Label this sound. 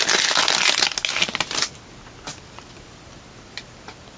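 card pack wrapper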